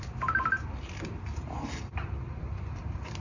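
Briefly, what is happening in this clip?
A few faint clicks and knocks of a hand crimping tool squeezing heat-shrink butt connectors onto wire ends, over a low steady hum.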